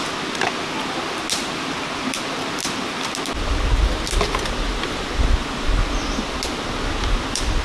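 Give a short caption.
Machete blade striking a wooden chopping board while chopping garlic.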